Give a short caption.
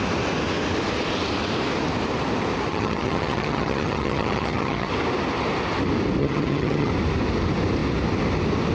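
Ocean surf breaking and washing in: a loud, steady roar of waves that swells a little as the bigger breakers come in.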